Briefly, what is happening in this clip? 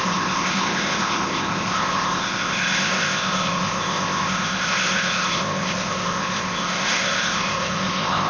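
Homemade CNC router running a job: the spindle motor turns a 1.5 mm HSS bit through 6 mm Depron foam while stepper motors drive the gantry, giving a steady hum and whine with a high hiss.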